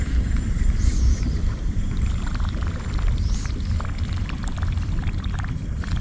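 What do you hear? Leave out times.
Water lapping and sloshing quietly around an angler's float tube over a steady low rumble.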